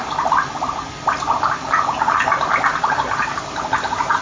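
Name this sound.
gargling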